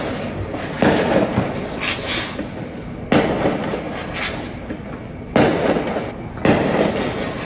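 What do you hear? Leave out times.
Neighbourhood fireworks going off.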